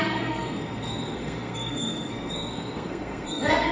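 Chalk squeaking and scratching on a blackboard as numerals are written, giving a series of short, high squeaks.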